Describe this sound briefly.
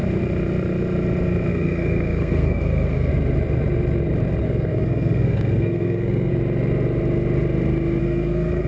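Suzuki M800 V-twin motorcycle engine running while riding, its pitch rising and falling with the throttle, under heavy wind noise on the bike-mounted camera.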